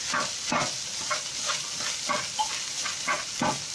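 Fried rice being stirred in a frying pan, the utensil knocking against the pan about eight times at an irregular pace over a faint sizzle.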